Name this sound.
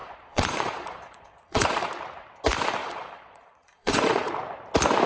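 pistol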